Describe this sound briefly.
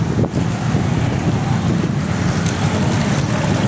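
Street traffic with a steady low engine hum throughout.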